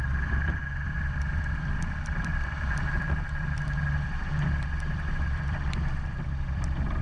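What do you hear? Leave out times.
Car engine running steadily under way, with tyre noise on a wet road, a steady high whine and scattered small clicks.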